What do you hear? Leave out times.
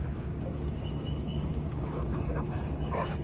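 Several dogs playing rough and tugging on a toy, with short play vocalisations and panting.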